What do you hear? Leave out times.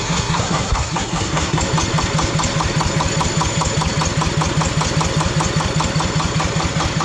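Engine of a home-built tractor running steadily at idle.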